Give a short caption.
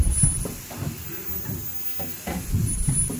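Automatic folding face-mask production line running.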